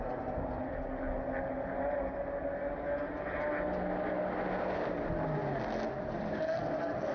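Race car engines running steadily in a pit lane, with one engine's pitch dipping about five and a half seconds in. Several short, sharp high noises come in the second half.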